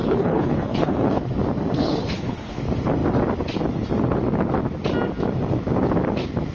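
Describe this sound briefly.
Wind buffeting the microphone, a steady loud rush weighted to the low end, with a few faint short pitched sounds high above it now and then.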